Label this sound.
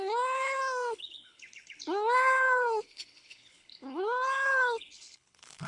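cat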